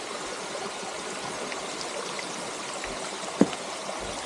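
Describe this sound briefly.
Waterfall running, a steady rush of water.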